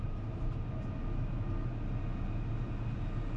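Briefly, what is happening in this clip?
Tractor engine running steadily, heard from inside the cab as a low drone.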